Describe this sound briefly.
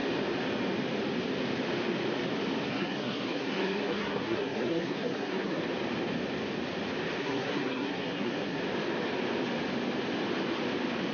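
Freight train of tarpaulin-covered wagons rolling past at speed, a loud, steady noise of wheels on rails.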